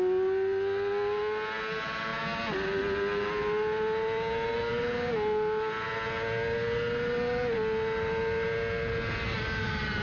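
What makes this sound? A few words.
motorcycle engine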